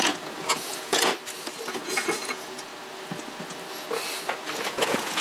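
Two short metallic clicks, about a second apart, as pliers work the intermediate shaft out of the front differential housing.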